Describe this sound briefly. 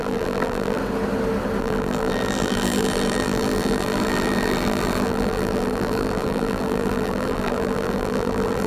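Bandsaw running with a steady hum while cutting red ironbark into woodturning blanks.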